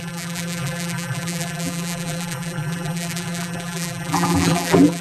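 A steady low hum with a faint hiss behind it. About five seconds in come a few brief handling sounds and a sharp knock as the plastic PVC tube is moved in the hands.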